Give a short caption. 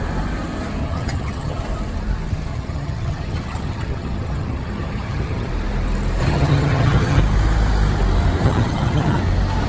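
Road traffic passing on a city street.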